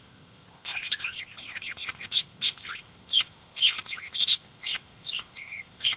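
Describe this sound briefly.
Budgerigars chattering in many short, high chirps.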